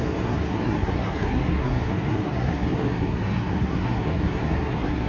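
Steady, unbroken rushing roar of the American Falls at Niagara, falling water heavy in the low rumble.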